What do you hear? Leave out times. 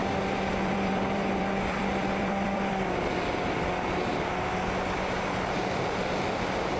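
Electric motor and pusher propeller of a Multiplex EasyStar RC plane whining steadily, heard from on board with air rushing past.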